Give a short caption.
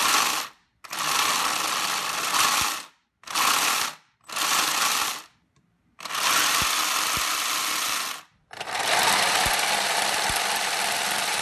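RC snowmobile's motor driving its plastic track in a series of short throttle blips, a loud mechanical whirring rattle.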